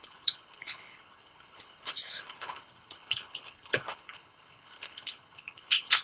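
Shells of boiled crawfish and crab being cracked and pulled apart by hand: scattered small, sharp cracks and clicks, with a louder crackle near the end.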